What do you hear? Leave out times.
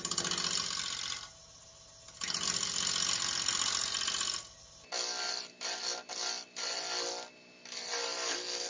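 Laguna Revo wood lathe spinning a heart-shaped ash blank, its motor running with a steady hum.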